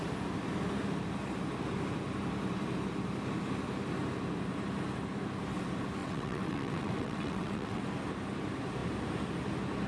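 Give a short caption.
Fire engine running steadily at the scene, pumping water to the hose lines: a constant low engine drone under a broad hiss.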